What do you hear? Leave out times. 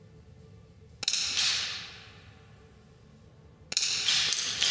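Smallbore .22 rimfire target rifles firing in an echoing indoor range.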